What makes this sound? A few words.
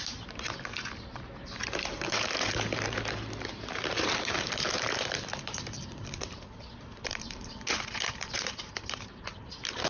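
plastic packaging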